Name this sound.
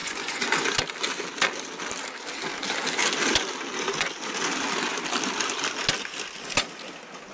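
ice spud bar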